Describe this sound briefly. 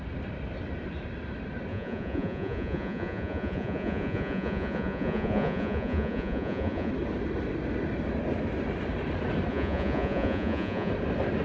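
Freight cars (flatcars, covered hoppers and tank cars) rolling steadily past.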